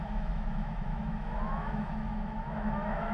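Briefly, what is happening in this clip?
Audi car driving on a snow-covered ice track: the engine runs steadily under heavy tyre and road noise.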